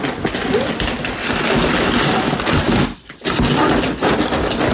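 Rustling and scraping of packaging inside a cardboard box as gloved hands work the contents loose. The rustling stops briefly about three seconds in.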